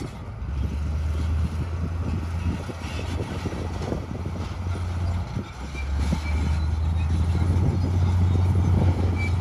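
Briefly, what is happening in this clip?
Komatsu D58E crawler bulldozer's diesel engine running under load as the blade pushes rocky soil, its steady low drone dropping and picking up again several times. Clanks and rattles from the tracks and tumbling rocks run through it.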